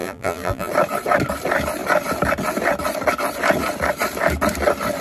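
Wooden spatula stirring thin pancake batter in a ceramic bowl, scraping against the bowl's sides and bottom in a continuous run of quick rubbing strokes.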